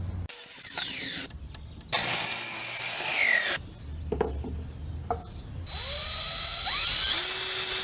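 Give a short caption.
A string of short power-tool clips.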